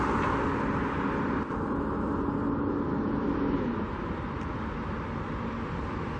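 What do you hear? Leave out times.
Road traffic: a steady hum of vehicles with several passing one after another, their noise swelling and fading, and an engine note that rises and falls in pitch.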